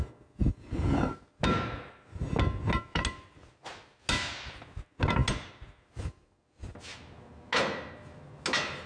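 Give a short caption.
Hammer blows on metal: a long series of sharp, irregular strikes, each with a brief ring.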